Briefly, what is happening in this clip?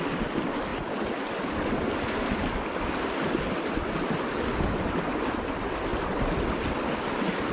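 Fast, shallow river water rushing over stones around a wading angler, a steady hiss.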